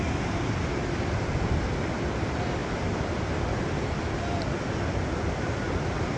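Whitewater rapids rushing over rocks: a steady, even roar of churning water.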